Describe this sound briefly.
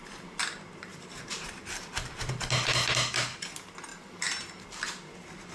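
Wheel pizza cutter rolling through a crisp pizza crust against a metal pan.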